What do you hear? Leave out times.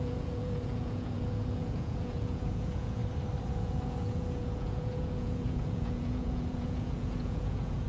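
Steady mechanical drone with several held hum tones over a rushing noise, as of engines or heavy machinery running.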